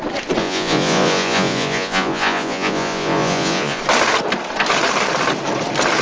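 Paper banknotes running through a note-counting machine: a dense, rapid papery rattle that keeps up steadily.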